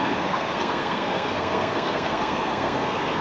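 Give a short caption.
Forest stream flowing, a steady rush and babble of water over stones.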